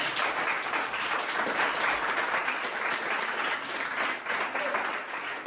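Audience applauding, the clapping starting suddenly and holding steady.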